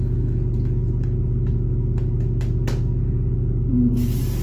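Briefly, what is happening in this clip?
Shaving brush working lather on a face, with faint scratchy brush strokes over a steady low hum.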